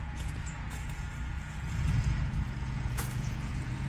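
A low engine rumble, as of a motor vehicle running nearby, growing louder with a steady hum about halfway through; a single sharp click sounds near the end.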